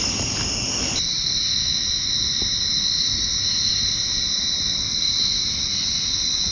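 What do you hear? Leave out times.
Steady chorus of night insects trilling continuously.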